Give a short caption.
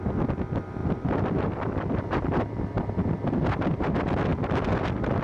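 Mercury 115 outboard motor driving an aluminum boat.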